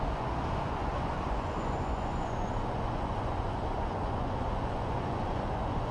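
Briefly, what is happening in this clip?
Open-wheel race car's engine heard from onboard, running at a steady note under heavy wind and road noise.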